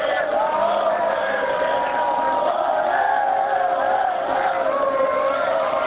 Montreal: Parc Maisonneuve - Parc Maisonneuve
equipment used: Panasonic RR-US395
Chants et Cris de la foule apres le spectacle de la Fête-Nationale du Québec au Parc Maisonneuve